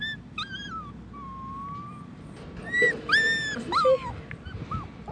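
Three-week-old Siberian Husky puppies whining and yelping: a string of short high cries, with one longer, lower whine about one and a half seconds in and the loudest cries around two and a half to three and a half seconds in.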